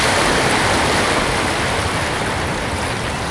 淡水區崁頂里, New Taipei City - at the seaside
at the seaside, Sound waves, Aircraft flying through
Zoom H2n MS+XY
Tamsui District, New Taipei City, Taiwan, 5 April 2016, ~17:00